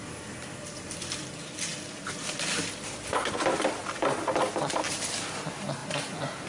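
Leaves and plant stems rustling and brushing in a quick run of loud scuffs about three seconds in, lasting about two seconds, with fainter scuffs after.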